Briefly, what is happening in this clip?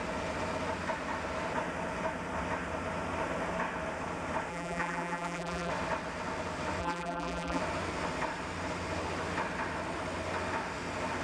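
CNC panel router with a multi-spindle boring head running.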